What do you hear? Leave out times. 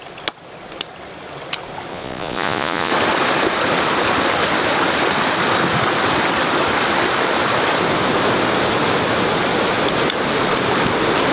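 A hatchet chopping a dead branch.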